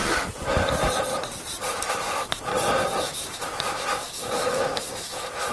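Chalk writing on a blackboard: a quick run of short scratching strokes as a word is written out, with a sharp tick of the chalk about two seconds in.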